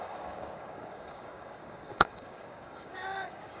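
Cricket bat striking the ball once about two seconds in: a single sharp crack over steady ground noise.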